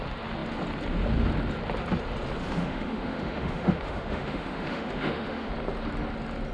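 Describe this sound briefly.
A 4x4 truck driving a rough dirt trail: the engine runs steadily under a constant rattling clatter, with a few heavy low thumps as it goes over bumps.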